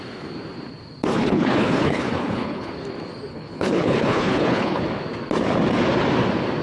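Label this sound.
firework cake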